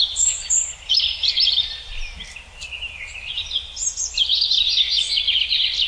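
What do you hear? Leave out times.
Small songbirds singing and twittering, with many quick high chirps and trills overlapping almost without a break.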